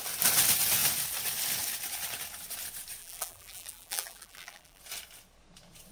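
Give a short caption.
Pumice stones being poured from a plastic bag into a plastic mesh net.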